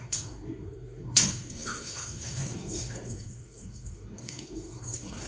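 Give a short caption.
A small dog's sounds as it moves about on a tiled floor.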